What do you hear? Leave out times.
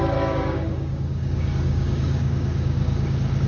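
Florida East Coast Railway freight train approaching and passing, its GE ES44C4 diesel locomotives working under power as the train pulls out of a speed restriction.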